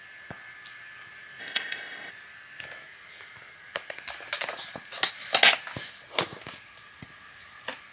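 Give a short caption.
Plastic alarm panel housing being handled and turned over: scattered clicks and knocks.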